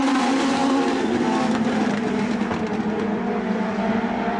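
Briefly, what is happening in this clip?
A pack of Legend race cars running together on a paved oval, their Yamaha motorcycle engines overlapping. The engine notes rise and fall in pitch continuously as the cars accelerate and lift through the turns.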